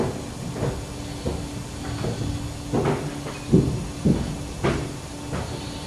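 Irregular bumps, knocks and rustles of a webcam and its microphone being handled and moved around inside a small tent, over a steady low hum.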